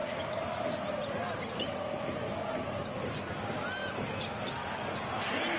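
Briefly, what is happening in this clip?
Arena game sound of a basketball being dribbled on a hardwood court, with short high sneaker squeaks and a murmuring crowd.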